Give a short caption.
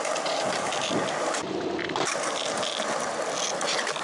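Skateboard wheels rolling over rough concrete.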